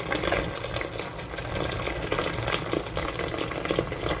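Water pouring in a steady stream from an enamel kettle into a large aluminium pot of chicken and sauce, splashing as the pot fills.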